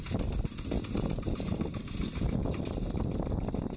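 Two-wheel walking tractor's single-cylinder diesel engine running steadily under load as it pulls a disc plough through wet paddy soil.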